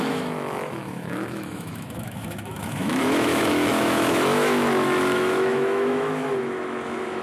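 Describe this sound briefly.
Drag race car engines revving hard and accelerating down the strip.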